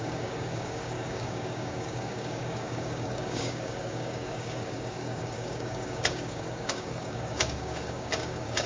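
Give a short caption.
Sausages, eggs and fried potatoes sizzling steadily in a nonstick frying pan.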